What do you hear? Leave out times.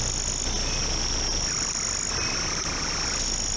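Insects calling in pulses over a steady high-pitched whine.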